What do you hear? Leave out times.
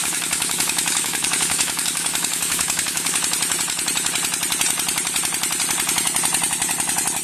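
25 HP Petter diesel engine running steadily at a tubewell, driving the pump, with a rapid, even knock of its firing strokes. The rush of pumped water pouring from the outlet pipe into the channel runs underneath.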